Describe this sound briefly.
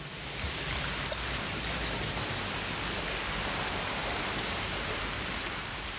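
A flood of water gushing out of an ambulance van's opened rear door and splashing onto the pavement.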